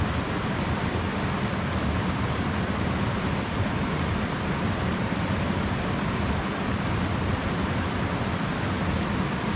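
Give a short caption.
Waterfall: falling water splashing in a steady, even rush with no breaks or changes.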